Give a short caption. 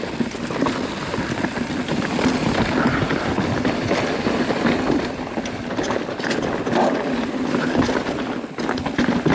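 Mountain bike rolling fast down a rocky, gravelly singletrack: tyres crunching over loose stone, with frequent sharp clatters and knocks as the bike rattles over rocks.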